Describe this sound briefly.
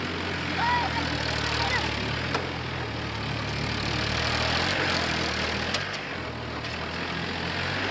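Farmtrac tractor's diesel engine running steadily as the tractor spins in circles on loose sand.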